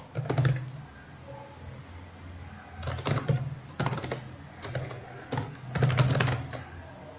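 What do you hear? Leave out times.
Typing on a computer keyboard: several bursts of quick keystrokes with short pauses between them.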